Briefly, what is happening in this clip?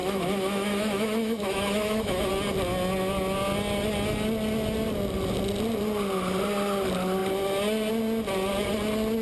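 Two-stroke shifter kart engine running at high revs through a lap, heard from the front of the kart.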